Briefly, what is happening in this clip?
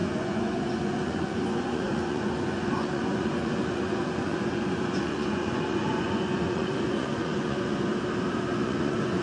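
Daejeon Metro Line 1 train running through a tunnel, heard from inside the car: a steady rumble of wheels on rails with a constant hum.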